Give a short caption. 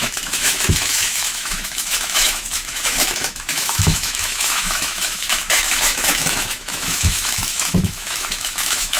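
Plastic wrapping and foil trading-card packs crinkling and tearing as they are opened by hand.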